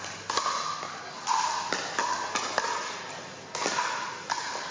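Pickleball rally: paddles striking the plastic ball back and forth, about seven sharp knocks roughly half a second to a second apart, several with a short ring after them.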